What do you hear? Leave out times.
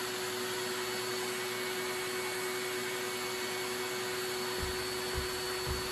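Steady whirring hum of a motor-driven fan.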